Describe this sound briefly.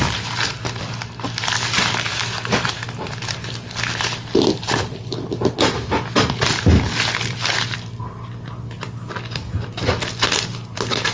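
Plastic courier mailer bag crinkling and rustling in the hands, with irregular crackles and clicks, as it is cut open with scissors and a cardboard box is pulled out of it.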